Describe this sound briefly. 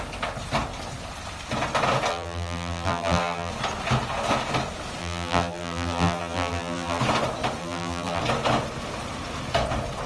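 Loose stone and rock clattering and grinding in a dense run of small knocks, with a heavy diesel engine running underneath.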